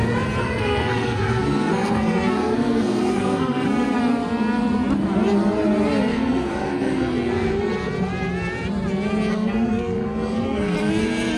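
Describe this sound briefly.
Several dirt-track race buggies' engines revving up and down through the gears as they race round, their pitches rising and falling over one another.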